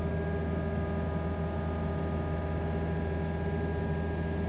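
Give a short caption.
Diesel engine of a Takeuchi TB260 mini excavator running steadily.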